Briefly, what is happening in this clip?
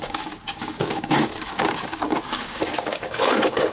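Hands handling and opening a paperboard retail box.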